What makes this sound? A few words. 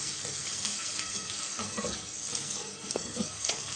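frying onions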